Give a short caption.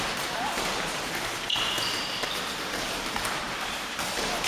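Boxing gloves thudding on focus pads and gloves in repeated quick punches, mixed with short high squeaks of training shoes on a sports-hall floor.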